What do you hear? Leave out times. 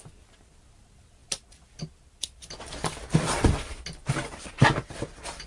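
Industrial sewing machine topstitching denim in short runs.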